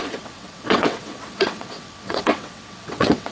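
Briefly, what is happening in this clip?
A kitten playing in a cardboard box: about a dozen light taps and scrapes of paws and claws on cardboard, coming irregularly, some in quick pairs.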